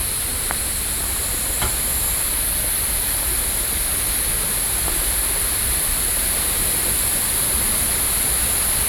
Tianmu, Shilin District - Hiking trails
walking in the Hiking trails, Sony PCM D50 + Soundman OKM II